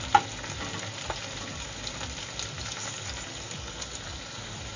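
Chopped okra sizzling as it fries in oil in a nonstick kadhai, with a steady crackling hiss. A metal spatula stirs and scrapes the pan, with one sharp knock against it about half a second in and a few lighter clicks later.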